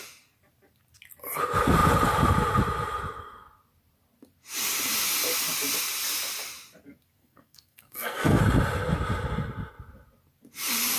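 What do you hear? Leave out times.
A man's deep, deliberate breathing close to a phone's microphone, as breathwork: in through the nose and out through the mouth. Long hissing in-breaths alternate with louder out-breaths that rumble on the microphone, about two and a half slow cycles with short pauses between.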